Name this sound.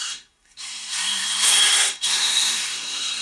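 drill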